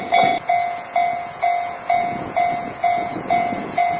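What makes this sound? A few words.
crossing bell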